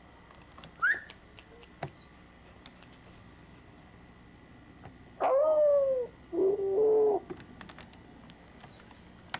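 Puppy whining: a short rising squeak about half a second in, then a falling whine around the middle and a shorter, steadier whine right after.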